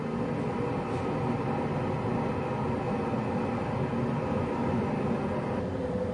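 Steady roar of commercial gas burners under large boiling stock pots, with a faint hum over it; the sound shifts slightly about five and a half seconds in.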